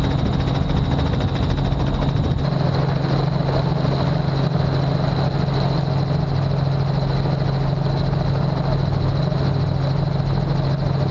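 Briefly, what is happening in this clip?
Helicopter engine and rotor running steadily, heard from inside the cabin as a constant low hum.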